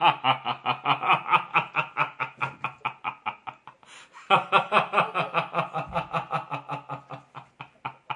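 A man laughing hard in long runs of quick ha-ha pulses, about six a second, breaking off for a breath about three and a half seconds in and then laughing on.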